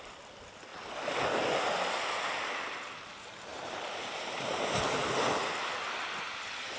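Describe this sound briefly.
Small waves breaking on a shingle beach and washing over the pebbles.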